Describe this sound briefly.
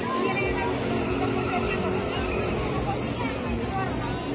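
Busy city street ambience: many people's voices chattering over steady traffic noise.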